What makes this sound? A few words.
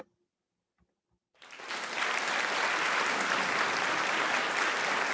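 applause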